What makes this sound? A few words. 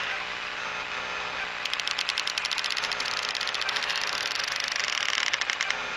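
mechanism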